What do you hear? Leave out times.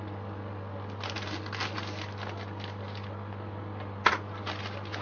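Newspaper and plastic bag wrapping crinkling and rustling as it is cut and unwrapped with a knife.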